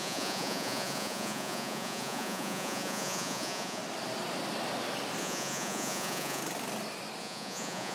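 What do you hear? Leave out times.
Go-karts lapping an indoor track, a loud steady running noise with brief rising and falling sweeps, echoing in the enclosed concrete hall.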